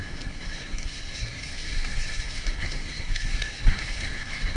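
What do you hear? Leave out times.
Mountain bike being ridden on a dirt trail.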